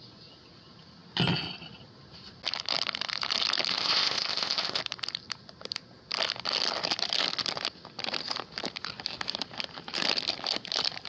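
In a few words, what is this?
candy wrapper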